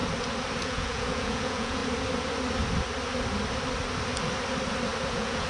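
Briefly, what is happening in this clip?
Steady, dense buzzing of a honeybee swarm of thousands of bees in flight close around the microphone.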